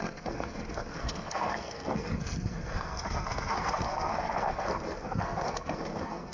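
Mountain bike descending a dry forest trail: tyres crackling over fallen leaves and stones, with many small clicks and rattles from the bike over the rough ground.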